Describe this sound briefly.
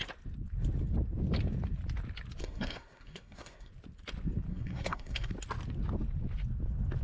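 Hiking boots stepping on a rocky, stony path in a steady run of sharp clacks and crunches, with wind buffeting the microphone.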